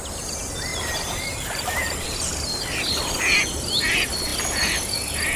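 Outdoor nature ambience: birds chirping and calling, with four short, harsh calls in quick succession in the second half, over a steady high insect drone and a low rumble.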